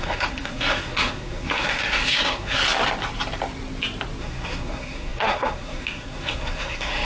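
Paper fast-food packaging being handled: irregular rustling and light taps as fries are tipped from a paper cup into a paper fries carton and the carton is set down on a wooden table, with one sharper tap a little past halfway.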